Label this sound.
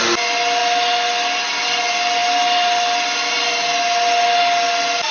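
orbital sander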